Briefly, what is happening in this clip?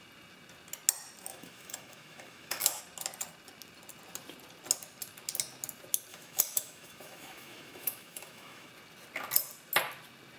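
Small, sharp metal clicks and taps as a metal probe picks at the levers inside an opened Sargent & Greenleaf mailbox lock and lifts them out.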